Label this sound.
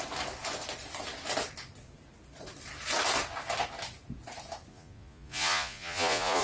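vinyl sheet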